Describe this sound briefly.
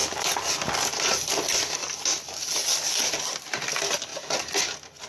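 Clear plastic blister packaging of trading-card pin collection boxes crinkling and crackling in irregular bursts as it is handled and pulled open by hand.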